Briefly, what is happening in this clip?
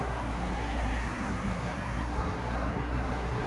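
City street traffic: a steady hum of car engines and tyres.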